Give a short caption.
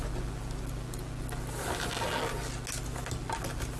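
Scattered light clicks and ticks of small glass, metal and plastic parts being handled: a small viewfinder CRT slid out of its deflection coil assembly and set down on a work mat.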